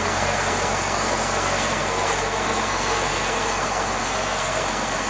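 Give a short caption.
Diesel engine of a Komatsu motor grader running steadily as the grader plows snow.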